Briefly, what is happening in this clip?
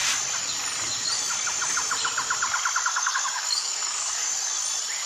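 Forest ambience: a steady high-pitched insect drone runs throughout.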